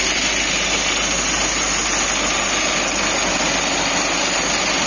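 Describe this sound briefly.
Diesel tractor engine running steadily under load while it drives a threshing machine, with the thresher's drum and fan running continuously and a steady high hiss above the engine.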